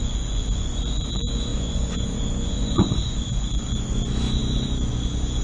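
Night insects, crickets, chirping in short high bursts that repeat about once a second over a steady high-pitched drone. A faint click comes about one and a half seconds in, and a short knock about three seconds in.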